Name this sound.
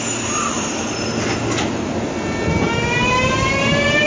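electric train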